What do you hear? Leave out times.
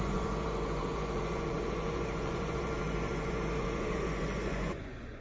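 Diesel tractor engine running, cut between clips.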